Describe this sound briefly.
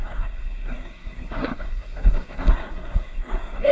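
Footsteps of someone walking along a grassy field bund, picked up by a body-worn action camera as irregular thumps with a steady low rumble from wind and handling.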